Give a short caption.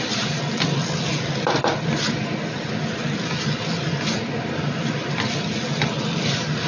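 Yellow noodles with vegetables sizzling in a steel wok as a wooden spatula tosses and scrapes them, with scattered sharp knocks of the spatula against the wok over a steady low hum. The noodles are being stir-fried until dry.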